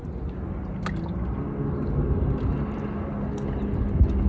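Wind rumbling on the microphone, with the steady drone of a motorboat engine out on the water. A single sharp knock comes near the end.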